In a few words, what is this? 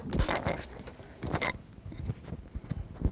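handling noise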